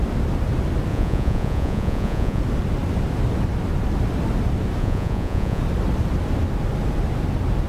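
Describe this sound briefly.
Steady rushing noise, heaviest in the low end, that does not change in level and has no separate clicks or tones in it.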